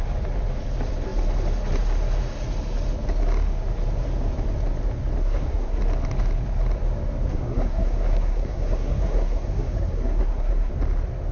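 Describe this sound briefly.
Jeep Renegade driving on a dirt road: a loud, steady low rumble from tyres and engine, with a faint engine tone wavering slightly in pitch.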